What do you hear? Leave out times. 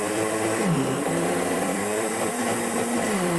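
Kitchen blender motor running, churning soaked newspaper and water into paper pulp.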